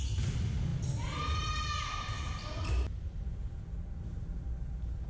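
Two sharp smacks of a volleyball, about two and a half seconds in and again near the end, echoing in a large gym. A long high-pitched call from a player comes in the first half, over a steady low hall rumble.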